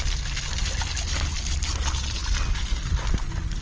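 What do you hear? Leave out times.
Garden fountain's single vertical jet falling back onto a rock pile in its round basin: a steady, close splashing and spatter of water.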